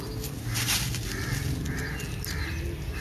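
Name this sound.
crow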